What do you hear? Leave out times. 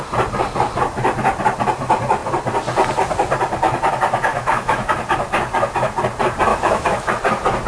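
A China Railways QJ-class 2-10-2 steam locomotive working hard, its exhaust beating in a rapid, even rhythm. The beats grow steadily louder as it approaches.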